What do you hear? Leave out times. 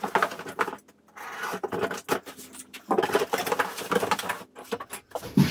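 Cardboard box being opened: packing tape peeled off the top and the cardboard flaps pulled open, a run of crackling, scraping and rustling with a couple of short pauses.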